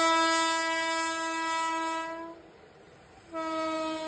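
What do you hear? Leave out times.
Horn of an Indian Railways electric locomotive hauling a goods train: two long blasts on one steady pitch.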